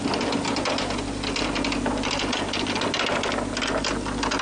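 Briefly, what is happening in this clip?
A hand-pushed cart's wheels rattling and clattering over the paving of a quay.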